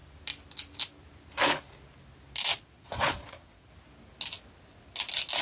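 Small metal charms clicking and clinking as a hand moves through a tray of them, with soft rustles, in a string of separate short sounds; the loudest comes near the end.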